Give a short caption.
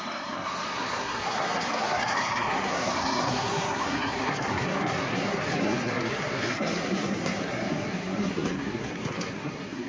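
Freight train of tank wagons rolling past on the rails.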